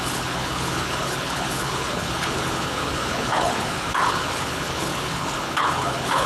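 Hand tools clinking on metal as the six 12 mm bolts holding the oil pump of an F4A232 automatic gearbox are worked loose with a socket wrench. There are about five sharp clinks in the second half over a steady low hum.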